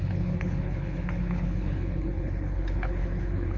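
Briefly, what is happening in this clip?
A steady low hum like a running motor, with a few light, scattered taps of a wooden pestle and spoon in a wooden mortar as a salad is mixed.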